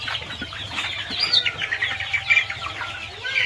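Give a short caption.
A flock of about 300 young local (desi) chickens, some 40 days old, clucking and peeping together in a pen, with many short high calls overlapping.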